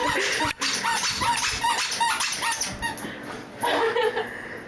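Rubber squeaky dog toy squeezed over and over, a quick string of short squeaks about three a second that stops about three seconds in.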